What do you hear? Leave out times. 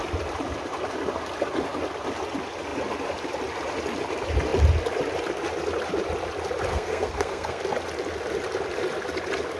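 Steady rush of running stream water, even and unbroken.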